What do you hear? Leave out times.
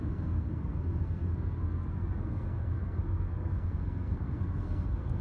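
Steady low rumble of tyres and engine heard inside a car cabin at expressway speed, with a few faint ticks.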